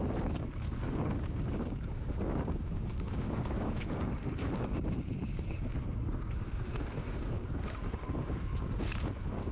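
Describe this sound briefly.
Wind buffeting the microphone of a mountain bike rider's camera while riding the trail, a heavy low rumble.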